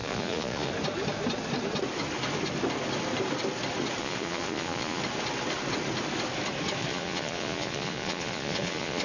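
Small stationary steam engine, fed by a coal-fired vertical boiler, running steadily: a rapid, even clatter of knocks over a steady hiss.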